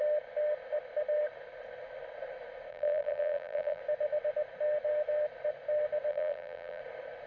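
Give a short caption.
Morse code from a hidden fox transmitter, heard through a handheld ham radio's speaker: a single mid-pitched tone keyed in dots and dashes over a steady radio hiss, in two runs with a short break between.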